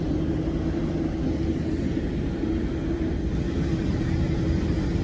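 Steady drone of engines on an airport apron, with a constant humming tone.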